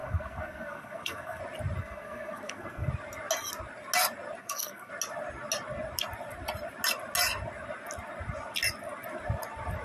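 A person chewing a mouthful of cooked vegetables with the mouth closed: soft low thumps with irregular sharp wet clicks and smacks, over a faint steady hum.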